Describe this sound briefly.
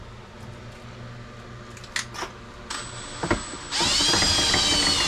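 Cordless drill-driver driving a screw into the composting toilet's base to fix it down: a few clicks and knocks.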